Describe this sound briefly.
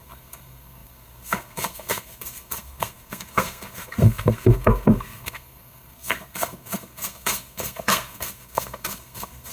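A deck of tarot cards being shuffled by hand, with light flicking clicks of the cards.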